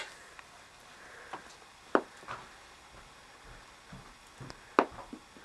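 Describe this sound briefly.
Hard plastic toy gears clacking against each other as a rabbit noses and tosses them: irregular sharp clicks, about seven in all.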